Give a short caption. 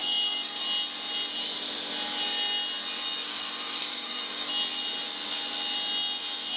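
Table saw running and ripping a thin batten of wood lengthwise, the blade cutting steadily through the board.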